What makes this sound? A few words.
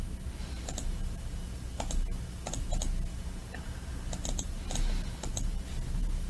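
computer mouse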